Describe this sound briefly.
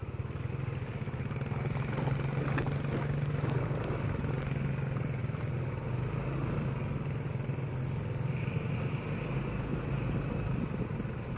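A motor engine running steadily with a low drone, its pitch holding fairly even.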